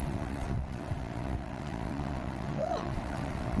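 A steady low background rumble, like a running motor or traffic, with a short rising-and-falling chirp about three seconds in.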